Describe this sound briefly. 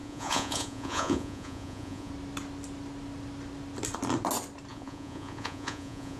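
Light metallic clicks and clinks of small camera parts being handled: the chrome top cover and mechanism of a Retina IIC, in scattered taps.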